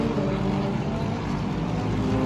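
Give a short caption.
Several endurance race cars at full throttle on the circuit, one after another.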